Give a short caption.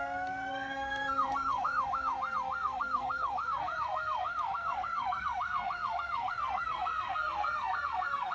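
Fire truck sirens.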